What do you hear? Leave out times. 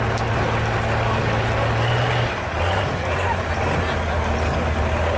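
Kenworth semi tractor's diesel engine running at low revs.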